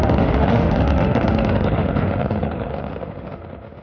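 Rocket engine roar: a loud, deep rumble that fades away over the last two seconds.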